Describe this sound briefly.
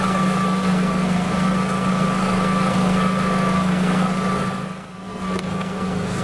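Car engine running close to the ground with a steady hum.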